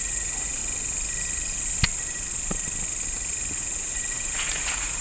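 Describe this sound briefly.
Night insects chirping in a steady high-pitched chorus, with a steady lower trill underneath.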